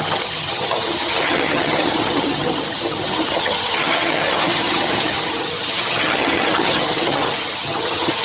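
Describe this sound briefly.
Upright vacuum cleaner running steadily while it sucks up small crunchy debris, which crackles and rattles through the machine.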